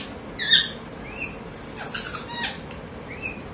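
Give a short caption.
Caged green parakeets calling.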